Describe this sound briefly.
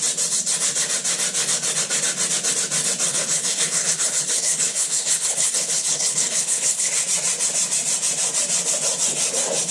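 Hand sanding: a small part rubbed back and forth on a sheet of abrasive paper laid on a flat plate, a steady fast scratching.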